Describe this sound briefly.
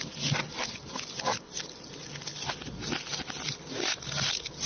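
Clear plastic shrink wrap crinkling and tearing as it is slit with a blade and pulled off a hard plastic case, in irregular crackles and rustles.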